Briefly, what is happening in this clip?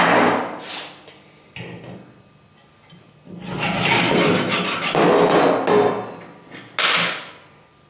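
Metalworking by hand at a small bench vise holding a brass rod: knocks and clanks of metal tools.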